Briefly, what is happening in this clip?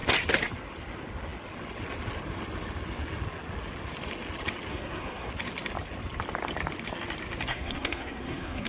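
Ride noise from a moving bicycle: steady wind rumble on the microphone with road noise.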